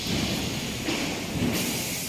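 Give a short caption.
Factory workshop noise around a truck chassis under assembly: a steady hiss over a low rumble.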